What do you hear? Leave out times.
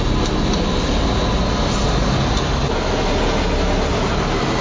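Steady roar of a gas wok burner under a wok of sauce being stirred. A few times a metal spatula clicks and scrapes against the wok.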